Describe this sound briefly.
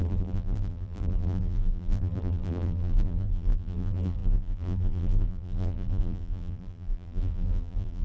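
Strong typhoon wind buffeting the microphone in gusts, a heavy low rumble over the wash of rough surf breaking against a harbour breakwater, with scattered sharp ticks.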